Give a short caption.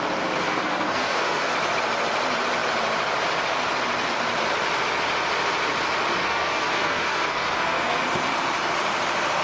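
Fire engine running steadily at the scene, a loud, even machine noise that holds without change.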